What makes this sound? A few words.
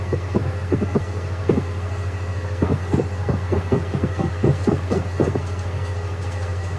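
DVD drive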